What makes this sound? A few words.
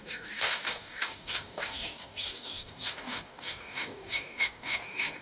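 spray bottle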